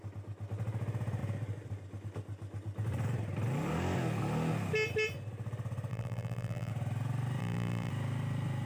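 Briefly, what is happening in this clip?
Small motorcycle engine running as the bike is ridden.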